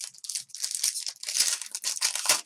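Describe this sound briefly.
Clear plastic wrapper being torn and crumpled off a pack of trading cards.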